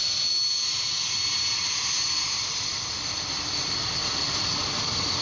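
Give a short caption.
Several Mitsubishi T-2 jet trainers taxiing at close range. Their twin Adour turbofan engines give a steady, high-pitched whine over a rushing roar.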